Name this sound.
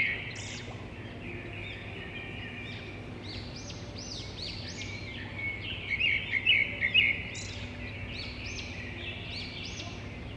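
bird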